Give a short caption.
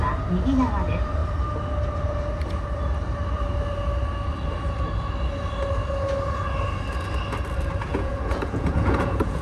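Electric train motor whine on a JR East E233-8000 series, heard from the driver's cab, sinking slowly in pitch as the train slows into a station, over a steady rumble of wheels on rail. A few sharp knocks come from the wheels over rail joints.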